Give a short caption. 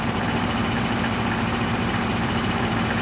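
Mini excavator's engine idling steadily, an even hum with no change in speed.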